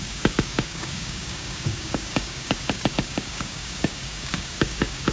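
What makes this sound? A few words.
stylus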